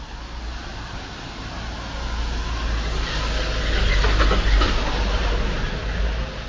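A vehicle passing close by, its rumble and hiss building to a peak about four and a half seconds in and then fading away.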